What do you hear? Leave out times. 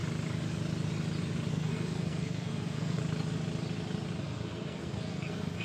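An engine running steadily at low revs, a constant low hum that barely changes.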